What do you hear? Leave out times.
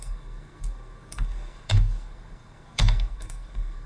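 Irregular clicks of a computer mouse and keyboard as points are selected and tools switched.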